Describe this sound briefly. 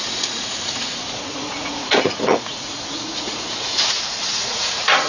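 Chopped bacon sizzling on a hot steel Blackstone flat-top griddle.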